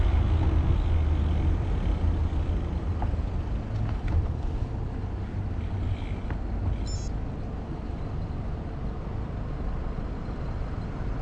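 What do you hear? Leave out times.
Road traffic heard from a moving bicycle, with wind rumbling on the microphone.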